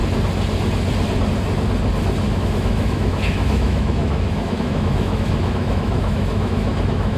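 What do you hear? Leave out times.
Hose spraying water over a row of milker units (claws, liners and milk hoses), a steady hiss of spray over the continuous low hum of the milking system running.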